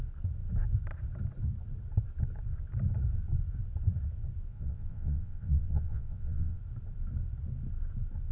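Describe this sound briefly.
Small boat drifting on choppy water: an uneven low rumble of wind and water against the hull, with a few light knocks.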